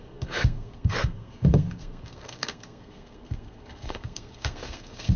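A shrink-wrapped cardboard trading card box being handled and its clear plastic wrap torn open: scattered taps and knocks of the box on the table, with rustling and crinkling of the plastic.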